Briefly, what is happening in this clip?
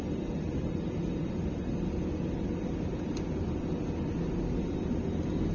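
Cabin sound of an Airbus A320-family airliner landing.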